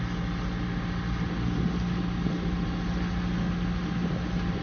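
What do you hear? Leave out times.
Macwester Seaforth motorsailer's inboard engine running steadily under way, a constant low drone heard inside the wheelhouse.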